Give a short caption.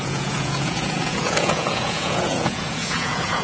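Self-service car wash vacuum running: a steady rush of air over a low motor hum.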